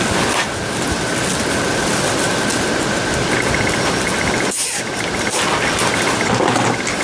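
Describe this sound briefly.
Stiff plastic deco mesh rustling and crinkling as it is handled, scrunched and fluffed on a wire wreath form.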